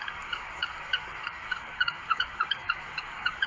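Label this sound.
animal chorus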